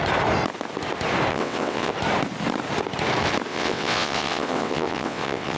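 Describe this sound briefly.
Aerial fireworks shells bursting directly overhead.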